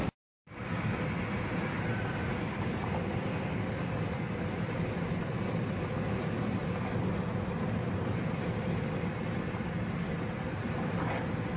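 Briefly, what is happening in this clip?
Steady road and tyre noise with engine hum inside a car travelling at highway speed.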